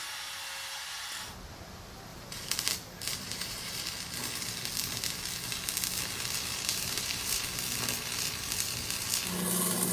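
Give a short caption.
Arc welding on steel tubing from a Lincoln 225 stick welder: the arc crackles and sizzles with many sharp pops.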